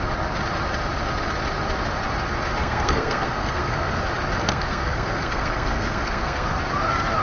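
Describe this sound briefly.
Steady background hiss and hum of room tone through the recording microphone.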